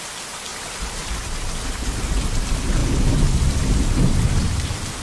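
Steady heavy rain with rolling thunder: a low rumble swells in about a second in, is loudest past the middle, and dies away near the end.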